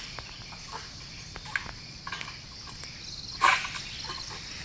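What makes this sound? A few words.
pole sickle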